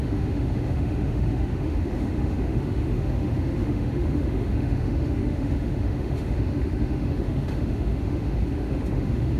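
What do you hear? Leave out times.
Steady cabin noise inside an Airbus A320 on descent: a low, even rumble of airflow and the wing-mounted engines.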